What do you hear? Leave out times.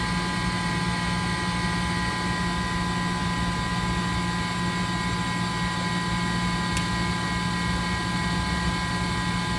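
A compact Macintosh running while it starts up.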